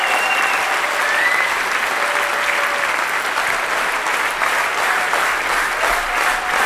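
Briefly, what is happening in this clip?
Large crowd applauding in a tent: dense, steady clapping.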